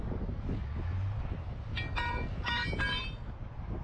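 Steady low rumble of wind and vehicle noise outdoors, with four short tooting tones close together about two seconds in, like a horn sounding somewhere nearby.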